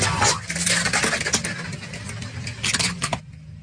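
A car tyre rolling over plastic hand balloon pumps and crushing them: a dense run of sharp cracks and crunches that stops about three and a half seconds in, over the car's engine running low and steady.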